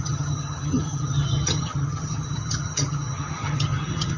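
Eating noises: two sharp clicks about a second apart, over a steady low hum.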